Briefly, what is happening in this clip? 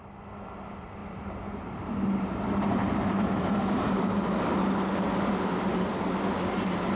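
Dutch Railways (NS) electric passenger train passing at speed.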